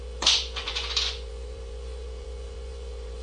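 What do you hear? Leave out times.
Handling noises from wiping slate coasters with a cloth dampened with alcohol from a squeeze bottle.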